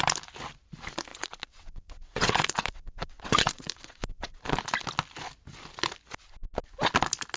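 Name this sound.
slime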